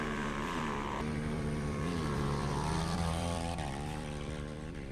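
Sport ATV engines revving hard under full throttle in a dirt drag race, the engine note rising and falling back several times.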